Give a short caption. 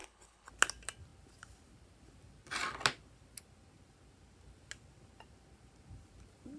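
Scattered sharp clicks and snaps from a plastic makeup case and metal scissors being handled.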